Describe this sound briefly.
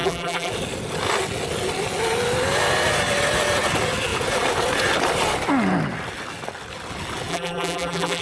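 Electric dirt bike being ridden on a trail: the motor's whine rises and falls with speed over a steady rush of noise.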